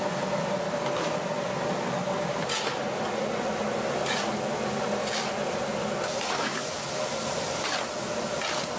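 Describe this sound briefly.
Food-factory kitchen work: a steady machine hum with many irregular clinks and knocks, like utensils or containers being handled.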